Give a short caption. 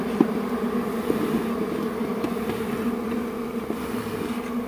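A colony of honeybees swarming over an exposed comb, buzzing steadily as they are smoked.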